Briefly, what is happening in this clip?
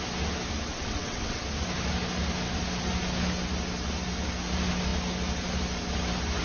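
Police helicopter noise, heard over the aircraft's camera or intercom audio: a steady rush of turbine and rotor noise with a fast low pulsing from the rotor blades.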